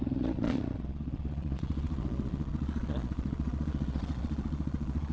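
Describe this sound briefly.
Quad (ATV) engine running loud while riding, the revs rising and falling with the throttle.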